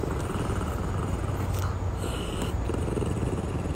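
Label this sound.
dog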